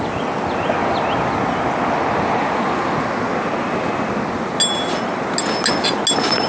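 Steady outdoor rooftop noise, an even hiss, then a run of sharp metallic clinks and clicks with a brief ringing, starting about four and a half seconds in.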